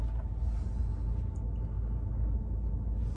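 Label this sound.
light switch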